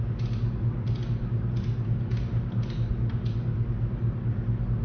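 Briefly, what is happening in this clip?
Ratchet wrench clicking in short runs with pauses between, as the nuts are run down onto the cylinder head studs of a Farmall Super C, over a steady low hum.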